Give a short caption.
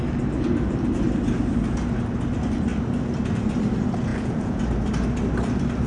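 Steady outdoor background rumble with a low mechanical hum, which holds level throughout.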